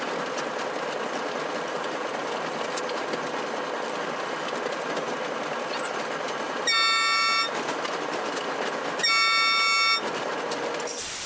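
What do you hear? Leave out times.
Steady drone of a locomotive heard from inside its cab.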